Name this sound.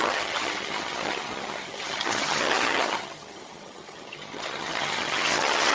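ocean waves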